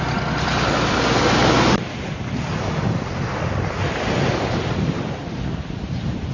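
Wind buffeting the microphone over the sound of surf on a beach, a steady rushing noise with a low rumble; the noise drops abruptly about one and a half seconds in, then the wind and surf go on more evenly.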